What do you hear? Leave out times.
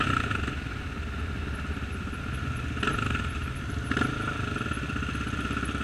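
Honda XR single-cylinder four-stroke enduro motorcycle running on a gravel trail, engine note rising and falling with the throttle, with stones and the bike's chassis clattering now and then.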